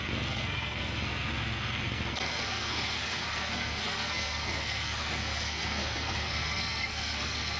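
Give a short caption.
Sawmill saw machinery running with a steady, unbroken mechanical drone and a low hum.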